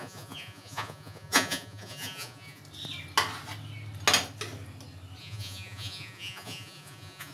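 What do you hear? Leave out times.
Spoon stirring a thick chicken and pumpkin curry in a pot, scraping and knocking sharply against the pot several times, over a faint low steady hum.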